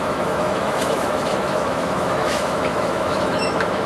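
Steady drone of an express passenger boat's engines underway, heard on board, with a constant hum.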